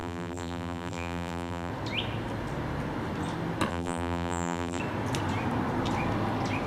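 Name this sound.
birds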